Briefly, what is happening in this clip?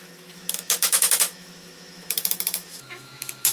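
Small mallet tapping a metal knee punch impactor to drive the tibial keel punch into a saw-bone tibia.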